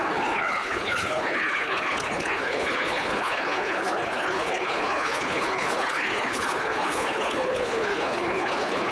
via 4 Novembre, Parabiago, Scuole Manzoni